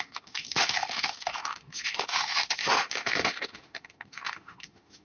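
Foil wrapper of a trading-card pack being torn open and crinkled by hand, in loud rustling bursts for about four seconds. Fainter handling noises follow as the cards are pulled out.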